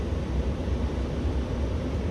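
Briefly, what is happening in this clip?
Steady low rumble and hiss inside the cab of a 2019 Ford F-150 Lariat with the truck switched on, with a few faint clicks along the way.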